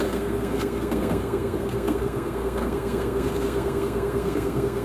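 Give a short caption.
Boat engine running at a steady buzzing drone, with scattered sharp knocks and clatter on deck.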